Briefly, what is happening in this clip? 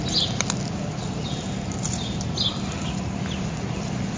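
A tuxedo cat chewing dry cat kibble, with sharp crunching clicks now and then.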